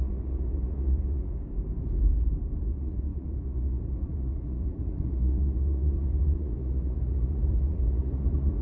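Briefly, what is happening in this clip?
A car driving, heard from inside the cabin: a steady low rumble of engine and road noise.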